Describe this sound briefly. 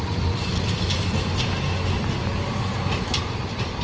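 Electric tram pulling away from a stop.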